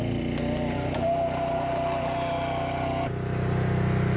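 Small petrol engine of a log splitter running steadily. A high, steady whine comes in about a second in and cuts off suddenly about three seconds in, while the engine runs on.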